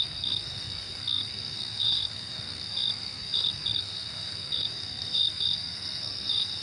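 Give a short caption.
Cricket chirping.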